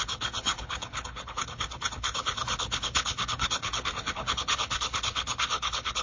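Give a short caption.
A metal scratcher disc scraping the coating off a lottery scratch ticket in rapid, even back-and-forth strokes.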